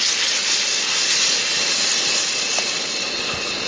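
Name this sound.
knife, frying food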